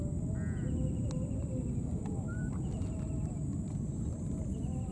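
Wetland wildlife ambience: scattered faint short calls and chirps over a steady low background noise and a steady high-pitched whine. A sharp, high squeal rises and falls near the end.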